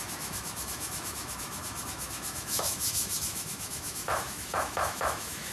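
Handheld plastic cake smoother rubbing over sugarpaste on the side of a cake: a faint, even swishing, with a few light knocks in the second half.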